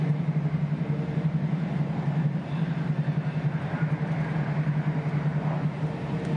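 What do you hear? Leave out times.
Steady low rumble of an E2 series Shinkansen running at speed, heard inside the passenger car.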